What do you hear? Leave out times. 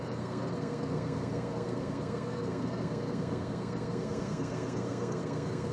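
Metal lathe running steadily, its motor and gearing giving an even hum, while a cutoff tool is fed into the turning shaft to cut a relief groove 75 thousandths deep.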